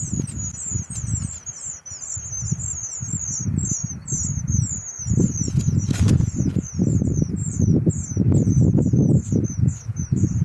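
Wind buffeting the microphone in uneven low gusts, under a rapid, even run of high-pitched chirps repeating several times a second.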